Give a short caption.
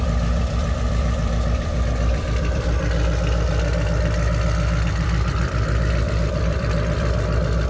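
2007 Saleen Parnelli Jones Mustang's 302 V8 idling steadily.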